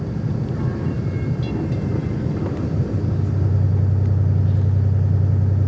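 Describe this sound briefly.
Deep steady hum of a NSW Xplorer railcar's underfloor diesel engine, heard from inside the carriage.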